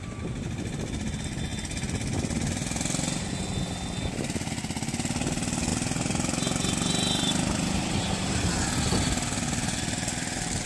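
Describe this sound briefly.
Road traffic: motor vehicles passing along a street, the sound swelling and fading.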